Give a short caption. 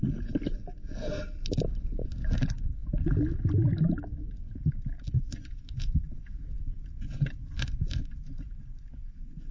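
Underwater sound picked up by a diver's camera.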